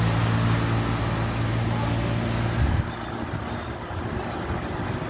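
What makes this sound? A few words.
machine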